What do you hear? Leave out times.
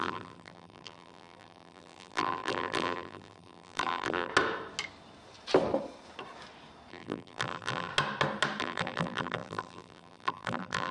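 Hammer tapping a wood chisel, chopping out a notch in a wooden piece a little at a time.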